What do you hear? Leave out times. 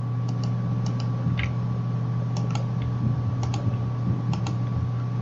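Light, irregular computer mouse and keyboard clicks, a dozen or so scattered through, over a steady low electrical hum.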